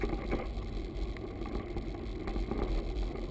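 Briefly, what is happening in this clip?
Mountain bike ridden over a dirt and gravel path, heard through a bike-mounted GoPro: a steady rumble of tyres and frame rattle.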